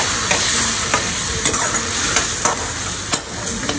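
Capsicum and onion pieces sizzling in sauce in a metal wok while a perforated metal spatula stirs them, clicking and scraping against the pan about twice a second.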